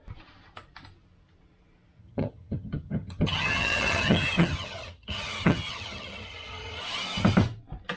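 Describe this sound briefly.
Cordless drill/driver driving screws through a metal folding shelf bracket into the side of a cabinet, in two runs of the motor whose whine rises in pitch.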